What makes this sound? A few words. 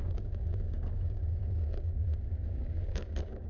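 wind noise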